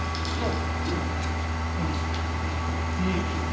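Steady low mechanical hum, like a fan or motor running, with faint voices in the background and a few light clicks.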